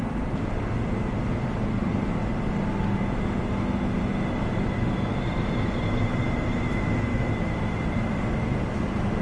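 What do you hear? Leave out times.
Steady city street ambience: a constant hum of traffic and machinery with a faint high whine running through it.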